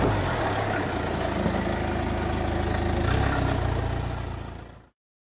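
Land Rover Freelander's engine running steadily at low revs as it drives up a dirt track, swelling slightly about three seconds in, then fading out about four and a half seconds in.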